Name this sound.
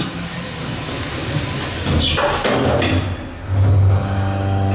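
elevator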